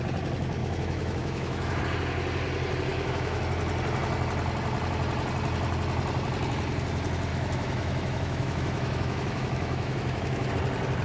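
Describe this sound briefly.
Cast-iron Kohler garden tractor engine idling steadily.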